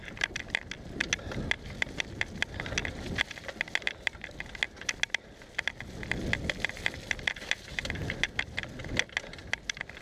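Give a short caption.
Mountain bike ridden fast down a dirt singletrack: tyres running over the ground and the bike rattling over bumps in a constant stream of rapid clicks and knocks.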